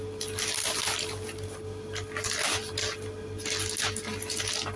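Plastic shopping bag crinkling and rustling as it is handled and folded, in short irregular crackles, the loudest about two and a half seconds in.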